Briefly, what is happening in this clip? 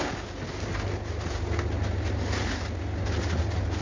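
Steady low hum of a refrigerated truck's cooling unit running inside the chilled cargo box, at -20 °C. Scattered rustles and knocks sound over it as ice in a wooden tub is handled.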